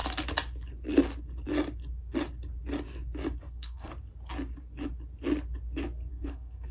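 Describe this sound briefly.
Raw, crisp vegetable being bitten and chewed: a steady run of crunching chews.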